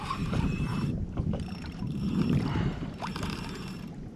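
Water lapping and sloshing against a kayak's hull as it moves over a gentle sea swell, with scattered small knocks and ticks.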